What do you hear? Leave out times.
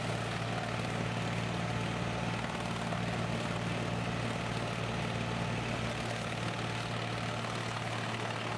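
Diesel engine of a wood chipper running steadily at a constant speed.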